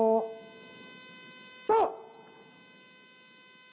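A brass instrument holds a long, loud note that stops about half a second in, dipping slightly in pitch as it ends. About two seconds in, one short note sounds that rises and falls. After it only a faint steady hum is left.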